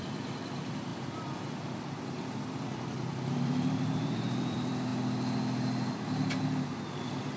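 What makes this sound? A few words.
tractor engine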